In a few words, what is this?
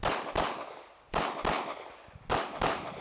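pistol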